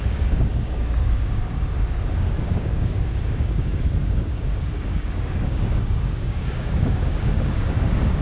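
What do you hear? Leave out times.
Wind buffeting the microphone of a roof-mounted action camera on a moving car, a steady low rumble mixed with road noise.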